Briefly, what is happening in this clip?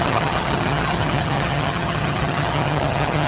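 Diesel engine of a Mercedes-Benz coach running steadily with a low, even hum as the bus pulls slowly away.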